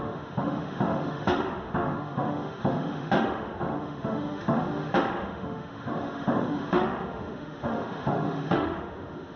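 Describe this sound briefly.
Hand-held frame drum beaten in a steady, slow ceremonial rhythm.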